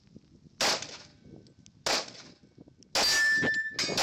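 Handgun shots fired close by during a practical-pistol stage, each a sharp crack with a short ring after it. One comes about a second in and another at about two seconds. From about three seconds in there is a longer, louder stretch of shots with a steady ringing tone in it.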